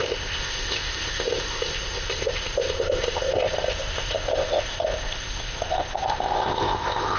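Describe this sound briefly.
Water from a garden hose pouring into a small buried terracotta olla, with splashing throughout. The pitch of the filling rises steadily as the pot fills.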